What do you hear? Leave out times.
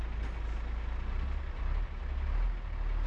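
Car transporter truck on the move, heard from a camera on top of the minibus it carries.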